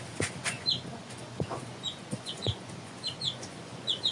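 A young chicken chick peeping: short high cheeps, singly and in quick pairs and threes, with a few short low knocks between them.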